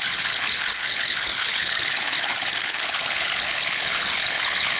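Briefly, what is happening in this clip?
Battery-operated Trackmaster toy trains running on plastic track: small electric motors whirring through their gearing, with a rapid, even ticking rattle.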